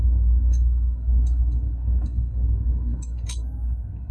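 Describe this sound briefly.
Steady low rumble of background machinery, with several light metal clicks as the parts of an air compressor's compound valve are turned and seated by hand.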